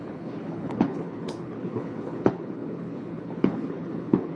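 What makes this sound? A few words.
fireworks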